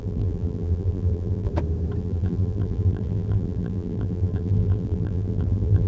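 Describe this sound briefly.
Cabin of a 2024 Lexus RX350h hybrid rolling slowly: a low steady rumble with a faint steady hum.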